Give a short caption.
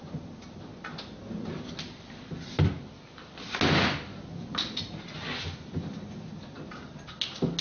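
Claw hammer tapping glued wooden dowels into a drawer's dowel holes.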